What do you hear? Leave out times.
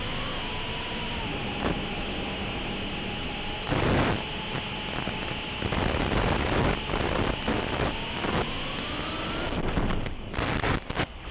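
FPV quadcopter's brushless motors and 5-inch propellers whining, the pitch climbing and dropping with throttle through the freestyle flight.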